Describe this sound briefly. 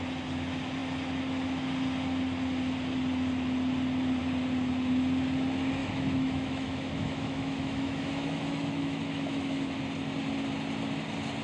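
Forage harvester chopping maize, with tractors pulling the trailers alongside.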